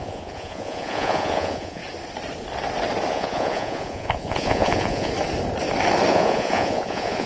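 Skis sliding and scraping over firm groomed snow at speed, the noise swelling and fading through the turns, with a few sharp clicks about four and a half seconds in.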